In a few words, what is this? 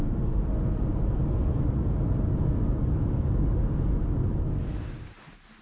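car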